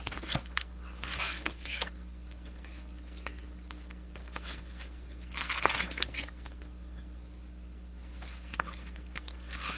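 Pages of a paperback manual being turned by hand: papery rustles in several short bursts, the longest about five and a half seconds in, over a faint steady hum.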